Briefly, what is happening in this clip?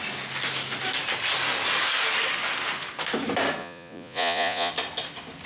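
Manual wheelchair rolling over a hard floor with rustling.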